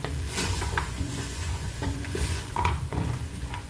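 Mutton pieces sizzling as they fry in butter in a pressure cooker, with a spatula stirring and scraping against the pot several times.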